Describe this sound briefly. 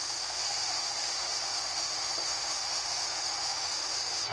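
Sawmill band saw ripping lengthwise through a rain tree log: a loud, steady, high-pitched whine of the blade in the wood over the hum of the mill's motor, its hiss shifting abruptly a few times as the cut goes on.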